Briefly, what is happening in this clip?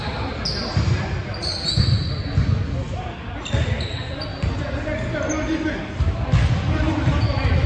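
A basketball being dribbled on a hardwood gym floor, with repeated thumps, short high sneaker squeaks and indistinct players' shouts echoing in a large hall.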